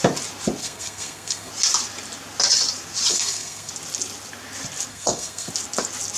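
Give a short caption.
A bowl scraper working a buttery dough in a stainless steel mixing bowl.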